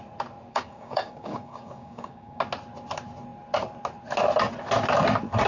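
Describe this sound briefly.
Hard plastic toy parts clicking and rattling as a Batmobile toy's tail fin is handled and pushed into its snap-fit slot, in irregular bunches of clicks.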